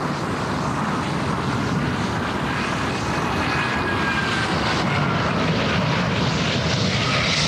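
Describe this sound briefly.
Emirates Airbus A380 jet engines on final approach.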